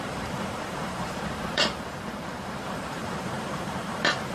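Two short sharp clicks, about two and a half seconds apart, over a steady background hiss, as a roll of high-temperature tape and a laser printer's pressure roller are handled while the tape is wound on by hand.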